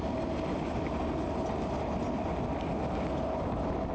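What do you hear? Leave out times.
Class 67 diesel locomotive running at speed, heard from a coach window right beside it: a steady engine hum with a steady whine over it, and the clatter of wheels on the rails.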